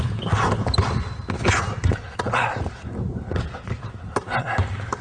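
Basketball dribbled hard on a hardwood gym floor: a quick, uneven run of sharp bounces during a crossover move, with short harsh sounds mixed in between the bounces.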